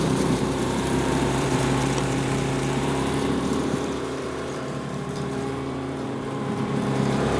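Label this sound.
vacuum cleaner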